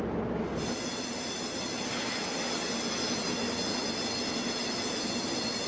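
Steady high-pitched metal-on-metal squeal, several held tones at once, from container-handling machinery at a container port. It starts about half a second in, taking over from a low rumble.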